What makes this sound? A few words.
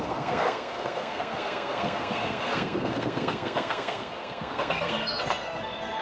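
electric train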